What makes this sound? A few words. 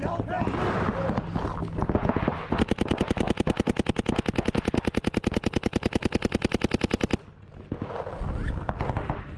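paintball marker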